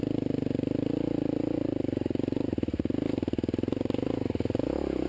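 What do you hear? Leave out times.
Husqvarna TE511 single-cylinder four-stroke dirt bike engine running under constantly changing throttle, its pitch rising and falling as it climbs rough single-track. Occasional sharp knocks and clatter come from the bike working over the rocky trail.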